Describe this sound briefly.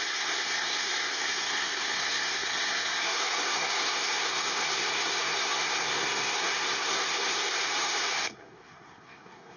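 Electric power tool spinning a sanding disc while a wooden knife handle is sanded against it: a steady motor whine with the hiss of abrasive on wood.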